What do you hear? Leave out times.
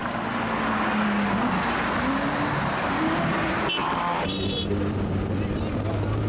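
Ferrari sports-car engines revving and accelerating, the pitch climbing and dropping again and again, in a string of separate clips. The first is heard from inside the cabin.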